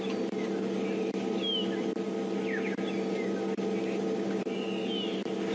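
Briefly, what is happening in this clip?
Wild birds giving short scattered chirps, several of them quick falling notes, over a steady low hum.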